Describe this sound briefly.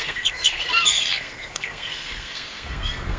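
A seabird colony, with many birds calling over one another in short, high chirping calls that rise and fall in pitch.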